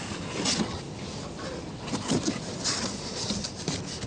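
A cardboard box being opened by hand: the lid and flaps scrape and rustle in a few short strokes, the loudest just past the middle.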